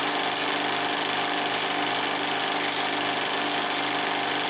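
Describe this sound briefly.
16mm film projector running: a steady motor hum with the fast, even mechanical chatter of the film being pulled through the gate.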